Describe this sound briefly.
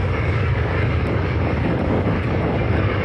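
Boeing 737-800's twin CFM56 jet engines at take-off thrust during the take-off roll: a loud, steady roar.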